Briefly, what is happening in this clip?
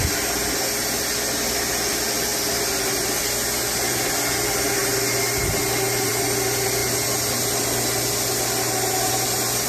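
Wood-Mizer LX250 bandsaw mill running steadily on its electric motor, its blade sawing through a large horse chestnut log to take off the first slabs.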